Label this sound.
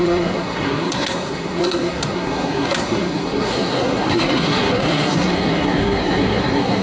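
factory machinery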